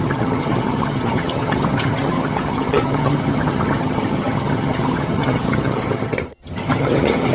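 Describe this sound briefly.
Chicken and potato curry simmering in a pan: a steady bubbling and light crackling of thick sauce over a low steady hum.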